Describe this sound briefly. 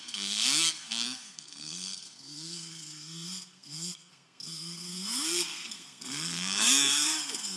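ATV engine revving up and down as it is ridden around.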